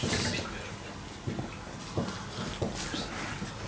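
Felt-tip marker writing on a whiteboard: a few faint, short strokes and taps.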